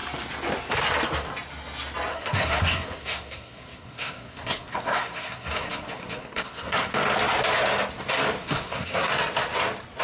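Irregular clunks, knocks and scrapes of a Corsair RM750 power supply being handled and fitted into a metal PC tower case, with short rustles of its cables against the case.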